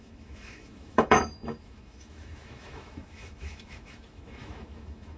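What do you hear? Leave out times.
Wire wool rubbing copper pipe and fittings clean of manufacturing residue before soldering, with a few sharp knocks of copper pieces being set down on a wooden bench.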